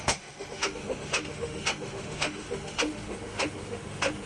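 Ideal vertical hit-and-miss gas engine running, with a steady low drone and a sharp click about twice a second. The clicks slowly space out toward the end.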